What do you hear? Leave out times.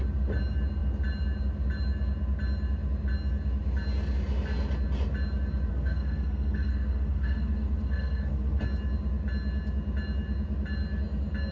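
Estrada de Ferro Vitória a Minas passenger train backing slowly along a platform, its cars rolling past with a steady low rumble.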